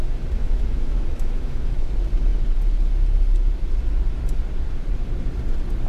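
Steady low cabin rumble of a camper van driving on a wet road, engine and tyre noise heard from inside the vehicle.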